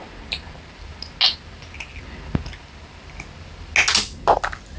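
Small, scattered clicks, then a quick run of crisp clicks about four seconds in, from a child handling a candy necklace and biting into its hard candy beads.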